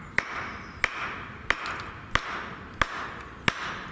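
Wooden mallet striking the back of a Gränsfors Bruks wildlife hatchet's head at a steady pace, sharp knocks about three every two seconds, driving the blade down into an upright log to start splitting it (batoning).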